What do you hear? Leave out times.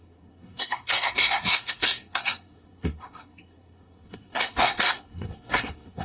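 Hand tool scraping and rubbing on an aluminium air-compressor crankcase in short bursts of quick strokes.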